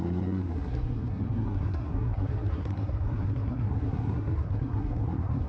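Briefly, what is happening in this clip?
Harley-Davidson V-twin engine.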